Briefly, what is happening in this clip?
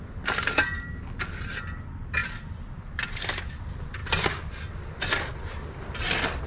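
Pickaxe and shovel digging dry, stony soil: repeated sharp strikes of the metal blade into earth and gravel.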